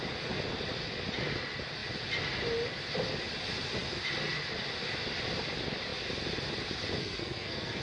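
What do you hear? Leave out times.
Narrow-gauge steam train on 2 ft 6 in track running at steady speed: a continuous rumble of wheels on rail with light clicking over the rail joints, heard from the front of the locomotive.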